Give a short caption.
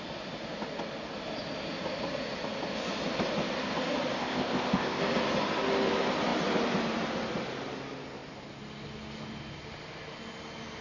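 Northern CAF Civity multiple-unit passenger train running through the station: a steady drive hum over wheel-on-rail noise, loudest as it passes close.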